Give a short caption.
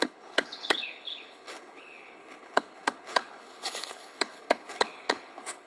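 Hand chisel with a curved gouge blade cutting into fresh birch wood as the bowl of a cup is hollowed: sharp cracks as chips break away, in clusters of a few with short pauses between, and a few scraping cuts.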